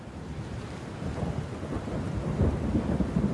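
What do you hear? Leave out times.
A deep rumble like thunder over a steady rain-like hiss.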